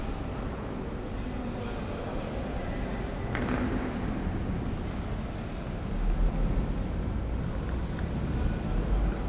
Oldenburg Hbf - main station, hall ambience
Oldenburg Hbf, main station, hall ambience
(Sony PCM D50, DPA4060)